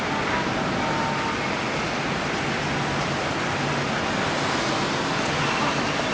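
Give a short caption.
Steady city street ambience: road traffic noise, an even, continuous rumble and hiss.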